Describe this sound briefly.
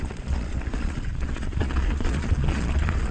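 Wind rushing over the camera's microphone, mixed with the rumble and rattle of a Calibre Bossnut mountain bike's tyres and frame on a muddy forest trail at speed.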